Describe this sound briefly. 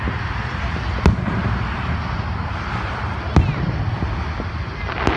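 Aerial firework shells bursting.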